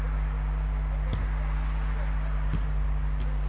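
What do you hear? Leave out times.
Steady low electrical hum with hiss, even throughout.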